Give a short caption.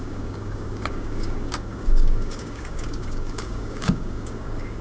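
Glossy trading cards being handled and flipped through, giving a few quiet light clicks and taps.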